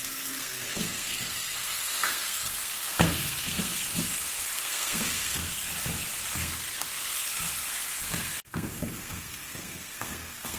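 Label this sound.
frying pan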